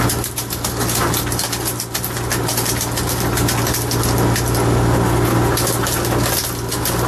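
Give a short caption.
Ice-O-Matic commercial ice machine running: a steady low hum with a constant crackling, clicking clatter over it.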